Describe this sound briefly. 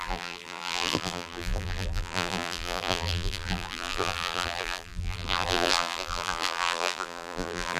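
Water splashing and sloshing as a hooked trout is brought into a landing net beside a float tube. Irregular knocks and rustles of handling close to the microphone run through it.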